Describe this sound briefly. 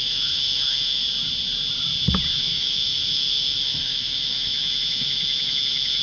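A steady, high-pitched insect chorus.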